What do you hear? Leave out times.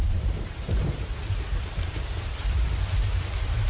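Steady rain falling on wet pavement and puddles.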